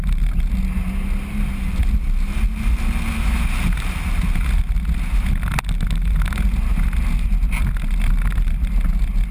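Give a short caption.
Rally car driving fast on a gravel road: the engine revs up again and again, over a constant rumble of tyres on loose gravel and wind on the outside-mounted microphone. A few sharp clicks stand out.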